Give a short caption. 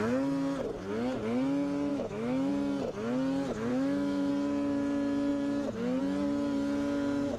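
Snowmobile engine being throttled through deep powder: the revs swoop up and drop back again and again, with a couple of stretches held at steady high revs.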